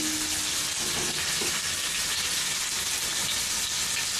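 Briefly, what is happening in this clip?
Chicken drumsticks frying in oil in a pan, a steady sizzle.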